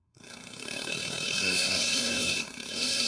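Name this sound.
air chisel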